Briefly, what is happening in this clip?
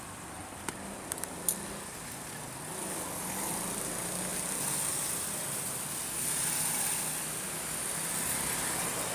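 Road traffic of cars and motorbikes passing.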